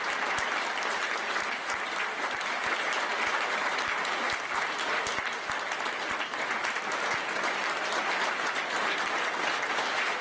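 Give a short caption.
A large auditorium audience applauding: dense, even clapping that holds at a steady level throughout, the closing applause for a lecture.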